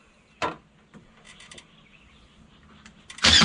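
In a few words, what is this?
cordless drill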